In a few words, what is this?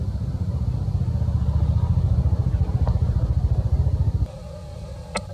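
engine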